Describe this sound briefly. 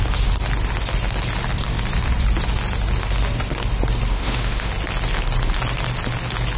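Steady rain falling on wet pavement and standing water, with many small drop ticks over a steady low rumble.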